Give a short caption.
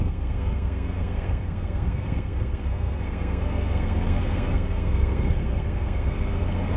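A cruise ship's engine running with a steady low drone and an even hum of several steady tones above it.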